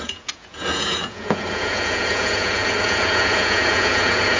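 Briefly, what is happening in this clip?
Bench pillar drill running, its twist bit boring through 10 mm steel plate to make holes for tapped 10 mm threads.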